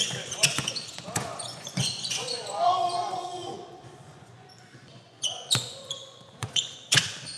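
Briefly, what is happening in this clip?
A basketball being dribbled on a hardwood gym floor, with sneakers squeaking and players' voices calling out.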